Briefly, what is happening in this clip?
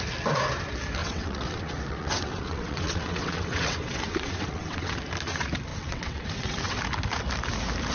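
Motor vehicle engine running close by.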